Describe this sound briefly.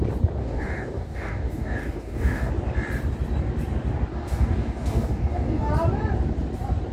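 Low, steady rumble of a passenger train rolling slowly out of a station.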